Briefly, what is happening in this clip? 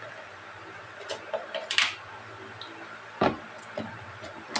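Clear plastic food container and its lid being handled on a table: a string of plastic clicks and knocks with a short scraping rustle.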